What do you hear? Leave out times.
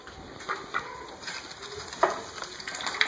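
A mallard drake dabbling with his bill in a stainless steel water bowl.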